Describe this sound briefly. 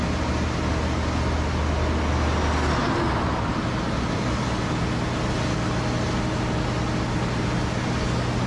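Case IH Axial-Flow combine harvesters running steadily at harvest, a stack of steady engine tones.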